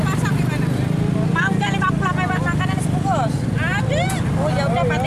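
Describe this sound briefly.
Indistinct chatter of several people, with a steady low rumble of street traffic underneath.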